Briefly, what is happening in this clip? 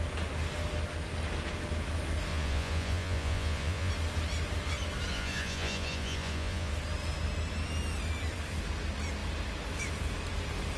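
Diesel engine of a Liebherr 924 Litronic long-reach crawler excavator running under load with a steady deep rumble while it digs and swings, with a couple of sharp knocks from the working gear.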